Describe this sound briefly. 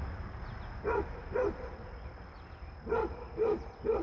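Basset hound barking in short clusters of two to four barks, about a dozen in all, trying to get a deer to play.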